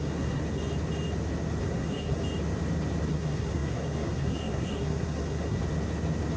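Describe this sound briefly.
Combine harvester running steadily at work while its unloading auger discharges threshed paddy grain into a trailer.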